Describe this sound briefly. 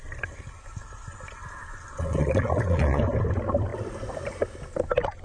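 Scuba regulator breathing heard underwater.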